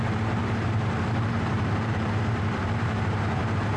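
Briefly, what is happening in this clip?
Class 55 Deltic diesel locomotive's twin Napier Deltic two-stroke engines running at a steady low pitch.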